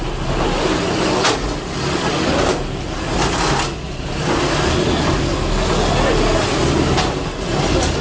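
Small combat robots fighting in an enclosed arena: motors driving, with several sharp impacts as they hit each other or the walls, the loudest about one and a half seconds in. A crowd chatters throughout.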